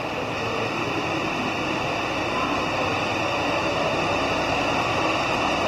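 HOT7000-series diesel multiple unit running under power as it pulls out of the platform and accelerates, its sound growing slightly louder as it draws near, with a few steady high tones above the noise.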